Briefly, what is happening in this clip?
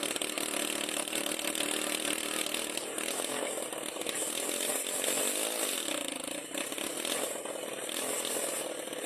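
A small engine running at high revs, its pitch rising and falling several times as it is revved up and down.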